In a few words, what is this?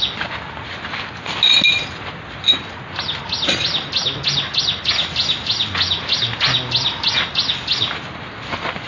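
bird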